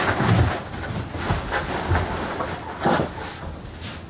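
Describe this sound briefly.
A dog scrabbling at and jumping on a fabric bean bag bed, with rustling of cloth and filling and thuds of paws.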